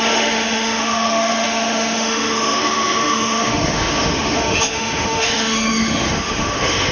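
Hydraulic forging press running: steady hum and whine from its hydraulic pump and motor, with several held tones over a rumbling low end that grows fuller about halfway through.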